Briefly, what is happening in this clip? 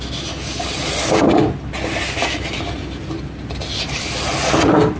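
Sheets of paper being handled and slid aside one after another.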